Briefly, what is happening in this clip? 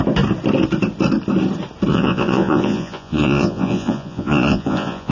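Dressmaking scissors cutting through two layers of fabric around a paper pattern: a long run of closely spaced snips.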